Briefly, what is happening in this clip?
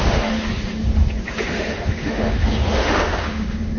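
Small waves of a calm sea washing up on a pebble beach.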